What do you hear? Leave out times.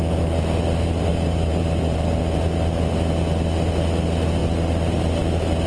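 Cessna 172's engine and propeller at takeoff power through the takeoff roll and climb-out, mixed with heavy wind rush over the wing-mounted microphone.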